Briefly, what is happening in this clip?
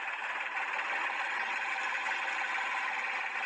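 Small electric motor of a homemade toy tractor running steadily as it drives the wheels.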